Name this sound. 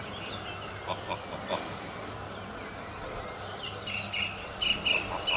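gosling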